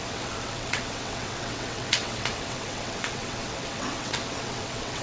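Scattered faint clicks, about ten of them, the loudest about two seconds in: a beading needle and glass beads ticking against each other as the needle is woven through the beadwork.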